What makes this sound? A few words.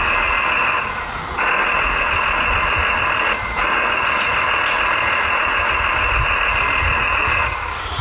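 hydraulic pump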